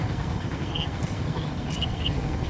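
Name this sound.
animal call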